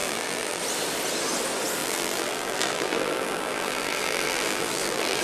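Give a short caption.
1/10-scale RC drift cars sliding across a smooth concrete floor: a steady hiss of hard tyres scrubbing.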